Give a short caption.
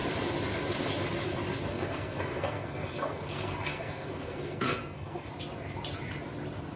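Chicken and stockfish in their stock being poured from one metal pot into another: a steady splashing pour.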